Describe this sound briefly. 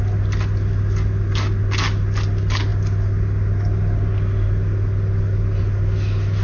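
Light clicks and taps of a basting brush against a ceramic bowl and the pig's skin as marinade is brushed over a whole suckling pig, heard over a steady low hum.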